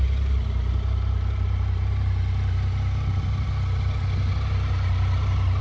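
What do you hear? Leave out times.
Triumph Tiger 800 XRT's three-cylinder engine idling steadily.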